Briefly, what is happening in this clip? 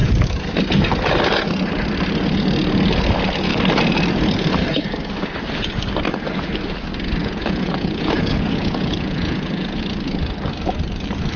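Mountain bike riding over a dirt singletrack: steady rolling tyre and trail noise with scattered sharp clicks and knocks from the bike over bumps.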